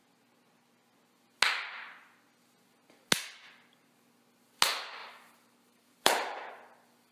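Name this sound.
clapping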